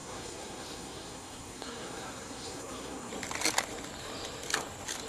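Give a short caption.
A small knife cutting through the tough crown of a plantain bunch to free single fruits.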